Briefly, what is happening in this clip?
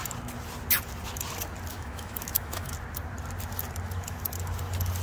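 A Rottweiler's metal chain collar and leash clip jingling and clinking irregularly as the dog walks on the leash, over a steady low rumble.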